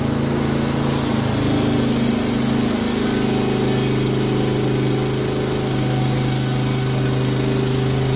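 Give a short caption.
Woodland Mills HM130 Max portable bandsaw mill running.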